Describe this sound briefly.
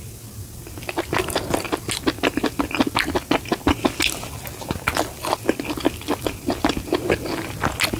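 Close-up biting and chewing of a bagel sandwich filled with sausage and melted cheese: many short crackles from the bread as it is bitten, with chewing between bites.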